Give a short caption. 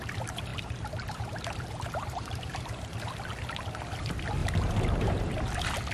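Pond water lapping with many small splashes around a hoop lift net held under the surface.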